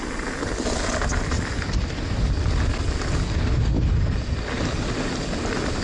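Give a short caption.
Mountain bike tyres rolling fast down a dirt trail strewn with dry leaves, with wind noise on the microphone as a steady rushing hiss.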